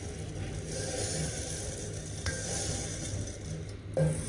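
Dried rice grains pouring into a steel mixer jar: a steady hissing patter of grain on metal, then two sharp taps, the louder one about four seconds in.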